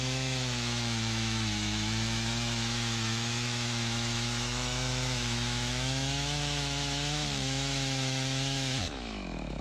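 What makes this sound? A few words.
chainsaw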